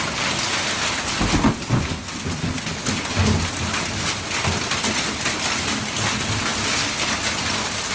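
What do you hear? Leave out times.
Heavy rain pouring down steadily in a thunderstorm.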